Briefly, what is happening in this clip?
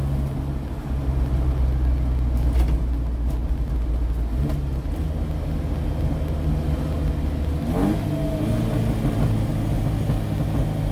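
Chevrolet Chevette's four-cylinder engine heard from inside the cabin while driving, accelerating and settling as the driver changes gear.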